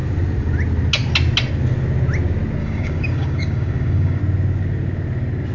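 A few short rising chirps from caged rose-ringed parakeets, with three sharp clicks a little over half a second in, over a steady low hum.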